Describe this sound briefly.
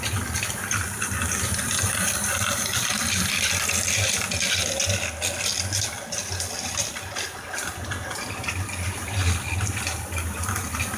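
Toy train running on plastic track: a steady motor whir with the wheels clicking and rattling over the track joints. It grows louder and fades several times as the train comes round the loop.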